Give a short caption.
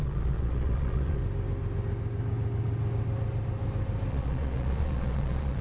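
Diesel engines of two freight locomotives at the head of a train, running with a deep, steady rumble as they approach and pass close by.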